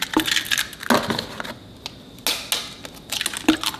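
Raw eggs cracked one after another into a plastic pitcher: a string of sharp, irregular shell cracks, about five loud and several softer, with small crunches of shell.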